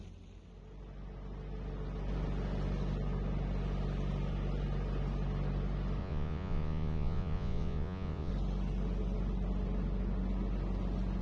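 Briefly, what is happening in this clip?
River tour boat's engine running steadily under way, a low even hum over a wash of water and wind noise.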